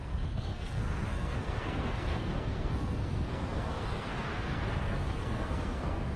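Wind buffeting the microphone over the steady wash of sea surf on the rocks.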